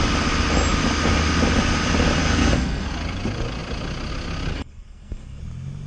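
Land Rover Discovery's engine running close by as the 4x4 crawls over a rough, rutted dirt track, quieter from about three seconds in. Near the end it cuts off suddenly to a much fainter engine hum from other off-road vehicles further away.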